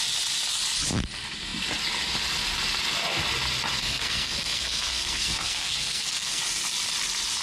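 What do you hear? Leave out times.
Fish fillets frying in butter and oil in a cast-iron skillet.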